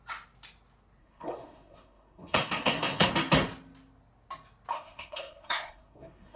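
Clinks and clatter of tins and kitchenware being handled at a sink, with a dense run of rattling clinks about two and a half seconds in and scattered single knocks around it.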